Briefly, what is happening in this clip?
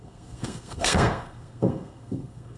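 A 7-iron shot struck in an indoor golf simulator bay.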